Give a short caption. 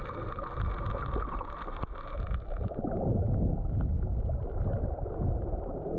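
Muffled water noise picked up by a camera underwater, a steady low rumble.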